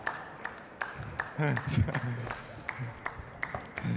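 A few scattered hand claps, irregular, about two or three a second, with a faint voice under them about halfway through.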